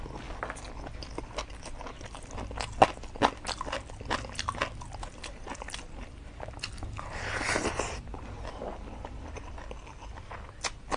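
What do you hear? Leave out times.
A man chewing and biting mouthfuls of food close to the microphone.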